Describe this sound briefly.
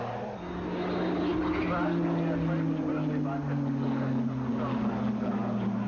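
Propeller aircraft piston engines droning in flight.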